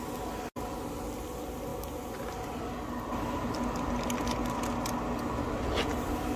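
Steady low hum with faint crackling and ticking as raw hamburger patties go onto a hot charcoal grill grate; the crackles and overall level pick up a little about halfway through.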